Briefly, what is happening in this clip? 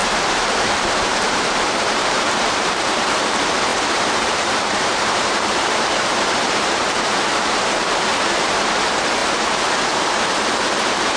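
Steady rain falling on the forest leaves, an even hiss.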